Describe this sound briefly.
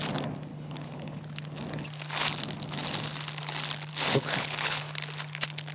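Plastic bag crinkling and rustling in irregular bursts as it is handled.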